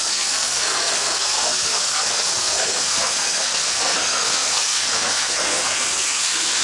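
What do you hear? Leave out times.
Fire hose nozzle spraying a jet of water onto burning debris.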